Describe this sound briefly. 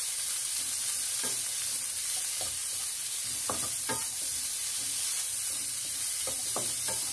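Pulled pork with onion and peppers sizzling in a nonstick frying pan, stirred with a wooden spatula. A steady sizzle runs under irregular scrapes and knocks of the spatula against the pan.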